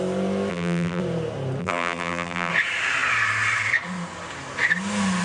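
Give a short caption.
Rally car engines at full throttle: one car accelerates away, its revs climbing.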